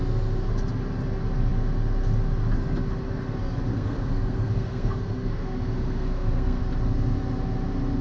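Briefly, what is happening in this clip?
Volvo hydraulic excavator running, heard from inside the cab: a steady diesel drone with a tonal hydraulic hum whose pitch and strength shift from time to time as the arm and bucket scoop reeds out of the ditch.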